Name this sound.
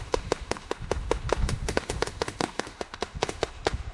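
paintball marker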